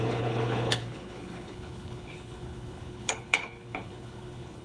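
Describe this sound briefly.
A drill press spinning a 2-inch hole saw through 1/4-inch steel plate.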